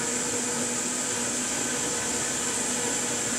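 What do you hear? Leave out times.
Steady machine hum with a high whine throughout, from a motor such as a fan. A few faint sharp crunches of a cleaver cutting through crisp roast duck skin on a wooden board.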